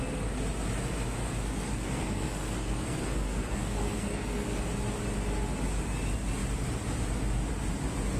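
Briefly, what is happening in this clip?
Factory production-line machinery in a pellet-fertilizer plant running steadily. It makes a loud, constant din with a deep hum underneath and a high hiss on top.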